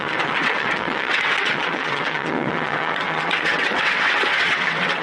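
Rally car running flat out on a gravel stage, heard from inside the stripped, roll-caged cabin: a steady, loud engine note under a constant rush of tyre and gravel noise, with stones pattering against the underbody. The engine note rises slightly about four and a half seconds in.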